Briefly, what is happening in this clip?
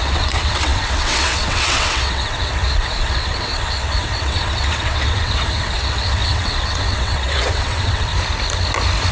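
A few light clicks and scrapes of a spoon against an aluminium mess tin, over steady, evenly pulsing insect chirps and a low constant rumble.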